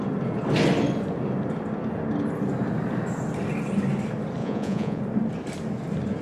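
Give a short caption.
Bridgnorth Cliff Railway funicular car running on its cable-hauled track.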